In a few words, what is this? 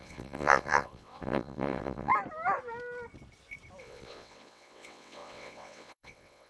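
dog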